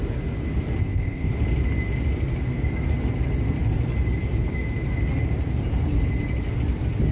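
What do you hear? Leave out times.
Busy city street ambience: a steady rumble of road traffic.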